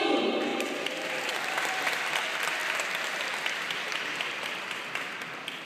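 Audience clapping and applauding after a marching band performance, right after the band's held final chord drops off with a falling slide in the first half-second. The applause slowly fades away toward the end.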